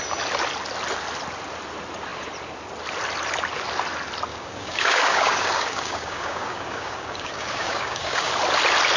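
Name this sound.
waves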